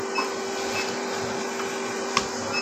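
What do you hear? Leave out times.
Steady hum of a supermarket freezer case's refrigeration unit: one constant tone over a fan-like hiss.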